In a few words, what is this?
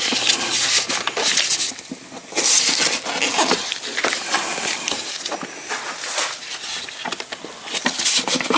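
plastic cover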